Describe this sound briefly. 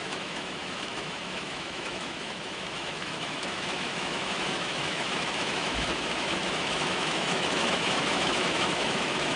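Heavy rain falling on a car's roof and windshield, heard from inside the cabin.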